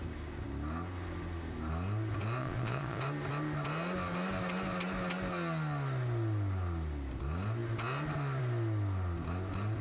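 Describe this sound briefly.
Škoda Felicia 1.3 MPi's four-cylinder engine heard at the tailpipe, idling steadily.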